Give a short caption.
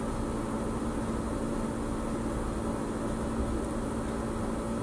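Steady background hum with a few constant tones over low noise, and faint high ticks now and then.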